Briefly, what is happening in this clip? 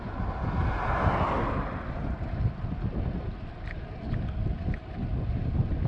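Wind buffeting the microphone of a camera riding on a moving bicycle: a steady, gusty low rumble.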